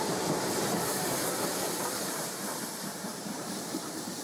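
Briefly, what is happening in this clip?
Steam trains running, in three shots. First a small steam tank engine sandwiched between two auto-coaches passes.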